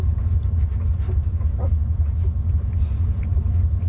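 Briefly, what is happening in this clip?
A loud, steady low rumble that does not change throughout, with faint small ticks above it.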